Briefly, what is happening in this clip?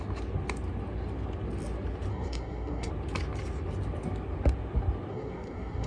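Scattered small clicks and light plastic handling noises from a hobby servo and a handheld servo programming box being handled and adjusted.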